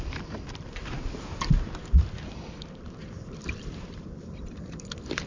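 Handling noise on a fishing boat: scattered light clicks and knocks over a low steady rumble, with two heavy thumps close together about one and a half seconds in.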